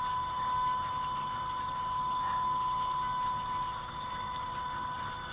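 Outdoor tornado warning siren sounding a steady, unbroken high tone, fading slightly in the last couple of seconds.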